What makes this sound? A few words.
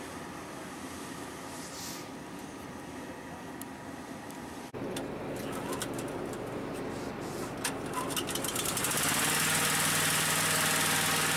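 inflator fan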